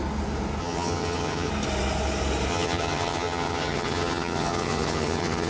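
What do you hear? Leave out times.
Excavator's diesel engine running steadily at a constant speed, with a few faint knocks.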